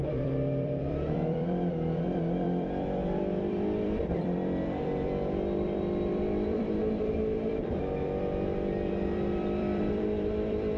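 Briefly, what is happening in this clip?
MINI Challenge race car's engine heard from inside the cockpit under racing load, the revs climbing through each gear and dropping back at the shifts and lifts for corners.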